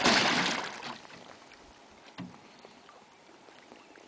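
Hooked northern pike thrashing at the surface beside the canoe: a loud splash at the start that fades over about a second. A faint knock follows about two and a half seconds in.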